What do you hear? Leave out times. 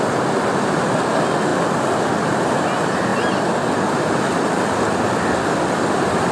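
Steady rushing of muddy floodwater pouring down a wide seasonal stream in spate, carrying brushwood and debris.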